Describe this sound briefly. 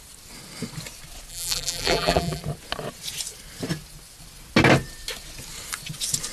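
Scattered clicks and knocks of gloved hands handling metal parts at the exhaust elbow mount of a marine diesel engine while the old exhaust gasket is being removed.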